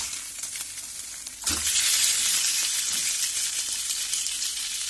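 Whole pompano sizzling as it fries in hot oil in a pan. About one and a half seconds in there is a knock as the fish is turned over with the spatula, and the sizzle gets louder and stays that way.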